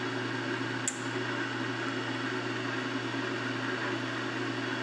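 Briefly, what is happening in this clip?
Burke horizontal milling machine running with a steady motor hum, its side-milling cutter taking a light finishing skim cut on the bevel of hand-scraper blanks.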